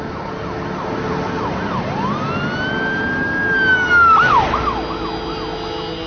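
Ambulance siren sweeping up and down in quick yelps, switching to one long high wail held for about two seconds, then dropping back into quick yelps, over a steady low drone.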